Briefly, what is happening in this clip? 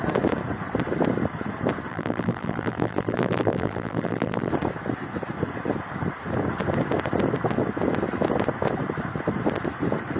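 Wind buffeting the microphone, a steady rough rumble, with water sloshing and splashing as a man washes his face with water from the pool during ablution.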